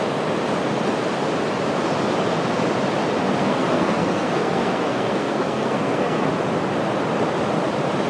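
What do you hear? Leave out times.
Ocean surf washing onto a beach at low tide: a steady rush of breaking waves that swells slightly louder now and then.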